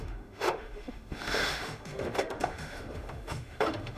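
Scattered clicks, knocks and rubbing as metal parts and bolts are handled up at a car's subframe, with a short rustle about one and a half seconds in.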